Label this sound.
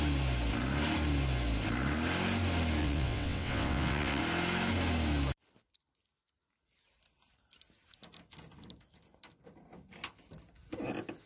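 truck engine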